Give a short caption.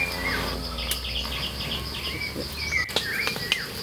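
Forest ambience: many small birds chirping and a steady high insect drone.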